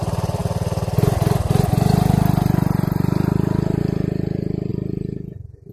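Honda ATC 125M's small single-cylinder four-stroke engine idling, then getting louder about one and a half seconds in as the three-wheeler pulls away in a high gear, stuck in about fourth. It fades as it drives off.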